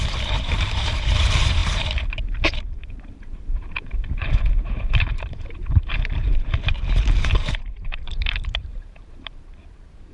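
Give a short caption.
Underwater sound from a camera in its waterproof housing, moved through shallow seawater: muffled rushing and sloshing water with a low rumble.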